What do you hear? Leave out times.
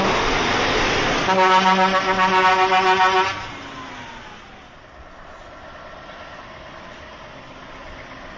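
Lorry horns sounding over running truck engines.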